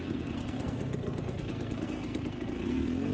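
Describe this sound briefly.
Off-road motorcycle engine under way, its pitch repeatedly climbing and dropping as the throttle is opened and rolled off, with several quick rising sweeps through the revs.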